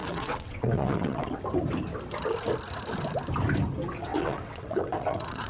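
Water slapping and sloshing against the hull of a small aluminium boat, with a sharp knock about half a second in, while a fishing reel is wound in against a hooked fish.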